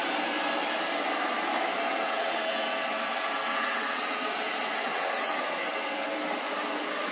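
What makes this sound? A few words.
robot vacuum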